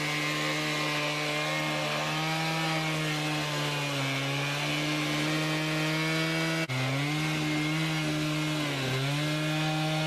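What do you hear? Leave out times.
Two-stroke chainsaw on a chainsaw mill running at full throttle while ripping a log lengthwise. Its engine note wavers slowly up and down as the load changes.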